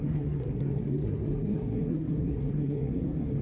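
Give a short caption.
Steady low rumble of an airliner's cabin on approach to landing: jet engine and airflow noise heard inside the cabin, even and unchanging.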